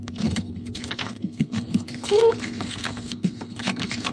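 Paper planner pages and a plastic divider being handled on the metal rings of a pocket ring planner: a scattered run of light taps, clicks and paper rustles.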